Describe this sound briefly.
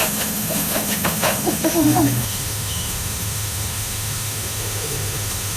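Chopped onions frying in oil in a nonstick pan, sizzling steadily while a spatula stirs them with scraping and tapping against the pan.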